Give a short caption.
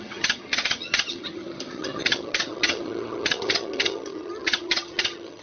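Sharp taps and clicks in quick irregular runs of several strokes each, as bamboo seat slats are fastened onto the bench frame by hand.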